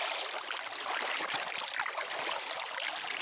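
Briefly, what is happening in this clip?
Water rushing and splashing along the side of a Venture Flex 11 kayak's hull as it is paddled upstream against a fast current, with irregular splashes from the paddle strokes.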